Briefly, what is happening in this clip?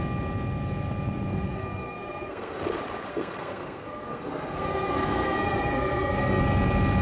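Helicopter heard from inside the cabin in flight.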